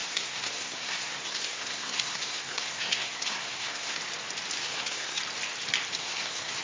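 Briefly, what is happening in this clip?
Steady rain falling on a wet concrete yard and puddles: an even hiss dotted throughout with the small sharp hits of individual drops.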